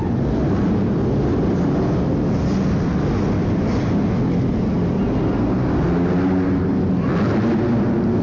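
Several dirt bike engines running and revving, loud, their pitch rising and falling as the riders work the throttle through the obstacles.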